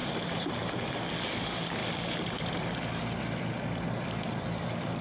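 Steady low hum of a boat's diesel engine running nearby, over an even background hiss.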